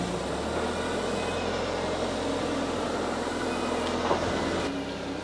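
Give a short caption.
Electric woodworking saw running steadily while sawing timber lengthwise.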